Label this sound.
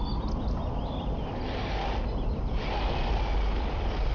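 ambient noise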